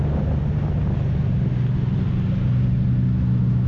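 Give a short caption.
A boat engine's steady low drone, with water rushing along the hull and wind buffeting the microphone.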